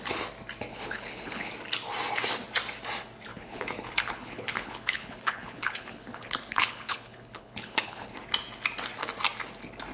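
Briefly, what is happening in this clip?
Close-up chewing and biting of braised pork belly and pickled cabbage with rice, with many small wet mouth clicks throughout.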